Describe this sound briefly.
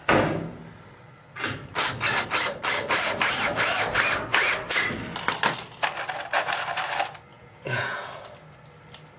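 Cordless drill driving screws through a steel stud into a wooden backing block.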